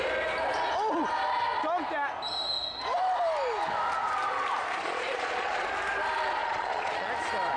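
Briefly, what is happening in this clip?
Gym noise at a high school basketball game.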